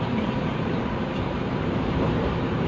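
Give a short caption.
Steady engine and road noise of a moving long-distance bus, a continuous rumble with no break.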